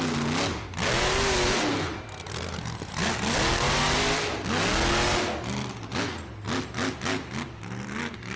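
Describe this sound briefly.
Monster truck engine revving hard, its pitch climbing and dropping again and again as the throttle is worked, with several stretches of loud full-throttle noise.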